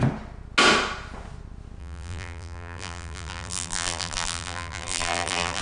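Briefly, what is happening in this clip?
Hockey trading cards and an opened pack wrapper being handled.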